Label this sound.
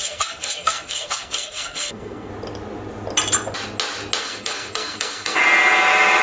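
milling machine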